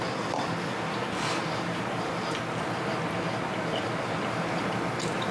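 Someone chewing a mouthful of granola with milk: a few soft clicks and crunches, one sharper just under half a second in, over a steady hiss.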